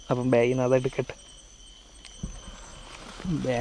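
Crickets chirping in a high, evenly pulsing trill, heard on their own in a pause between a man's words about a second in, with a low bump or two of handling noise.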